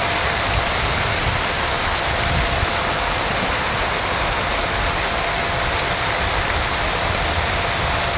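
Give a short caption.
Steady rushing outdoor noise with irregular low rumbles throughout, typical of wind buffeting the microphone.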